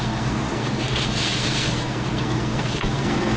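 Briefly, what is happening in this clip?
A steady electric motor hum.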